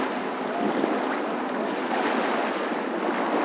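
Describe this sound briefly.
Small waves washing onto a sandy beach.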